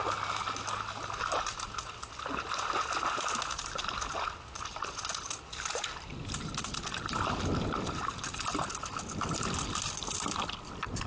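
Shallow water sloshing and lapping against a rocky shoreline, with many scattered sharp clicks and small splashes.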